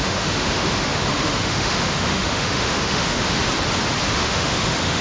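Waterfall and rocky river cascade, a steady, loud rush of falling water.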